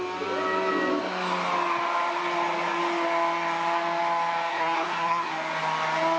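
Hand-held immersion blender running steadily in a tall cup, blending a smoothie; its motor hum shifts pitch slightly about two seconds in and again near the end as the load changes.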